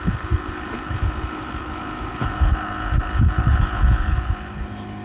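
Wind buffeting the phone's microphone in irregular low thumps and rumbles, with a faint steady hum underneath that stops about five seconds in.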